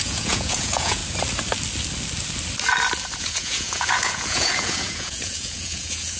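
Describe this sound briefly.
Steak sizzling over campfire coals: a steady hiss with scattered pops and crackles.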